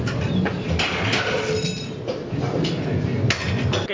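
Gym noise with repeated metallic clinks and knocks of weights and machine plates, one sharp clank near the end.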